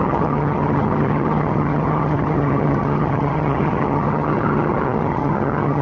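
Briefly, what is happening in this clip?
TVS Ntorq 125 scooter cruising steadily at about 40 km/h: the single-cylinder engine runs at an even drone, mixed with wind and road noise.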